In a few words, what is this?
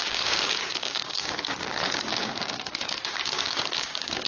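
plastic bag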